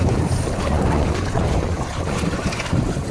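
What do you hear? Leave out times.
Wind buffeting the camera microphone in a constant, gusting low rumble, with small waves washing against the shoreline rocks.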